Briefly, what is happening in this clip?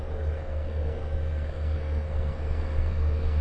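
A JMB Aircraft VL-3 Evolution light aircraft's piston engine and propeller running at low power as it taxis, a steady drone over a strong low rumble.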